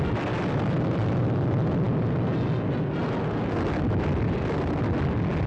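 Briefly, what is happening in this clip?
Tank gun and artillery fire: a dense, continuous run of booms and rumbling.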